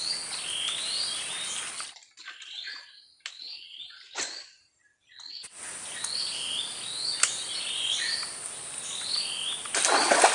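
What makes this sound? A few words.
bird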